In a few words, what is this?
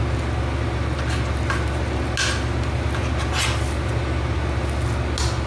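knife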